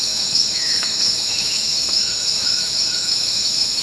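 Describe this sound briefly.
Night-time insect chorus in the Amazon rainforest: a steady, high-pitched shrill drone, with a few faint calls over it.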